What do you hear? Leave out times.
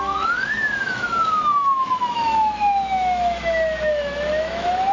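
Escort vehicle siren in a passing motorcade, wailing in a slow rise and fall.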